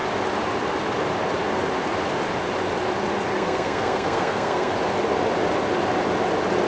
Soundscapes > Other
An evening recording from a semi-open window perspective.